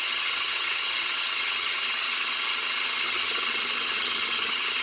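Manual metal lathe cutting steel: a steady, high-pitched cutting hiss that stops abruptly about five seconds in.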